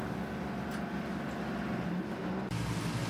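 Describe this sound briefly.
Workboat engine running steadily in a low, even drone.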